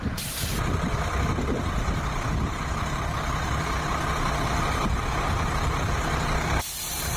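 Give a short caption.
Diesel fire engine idling with a steady low drone.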